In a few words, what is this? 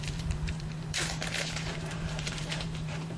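foil wrapper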